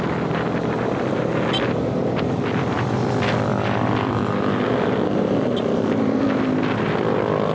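Yamaha R15 V3's single-cylinder engine running steadily at cruising speed in fifth gear, around 60 km/h, with wind on the microphone. The engine note dips slightly about five and a half seconds in.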